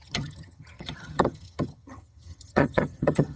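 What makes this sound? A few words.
canoe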